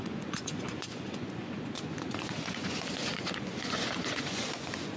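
Firewood burning in a fire stand, crackling with irregular sharp pops over a faint steady hiss.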